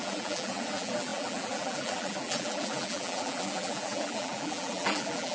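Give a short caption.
Tomato soup boiling in a saucepan on a gas burner: a steady bubbling, with a few sharp knocks.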